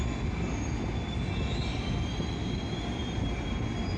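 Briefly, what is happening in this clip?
Train moving slowly with a steady low rumble from wheels and running gear.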